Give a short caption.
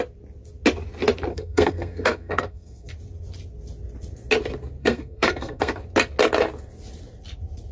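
Plastic shapes clicking and clattering against a plastic toy shape sorter as a raven pushes them into the holes with its beak.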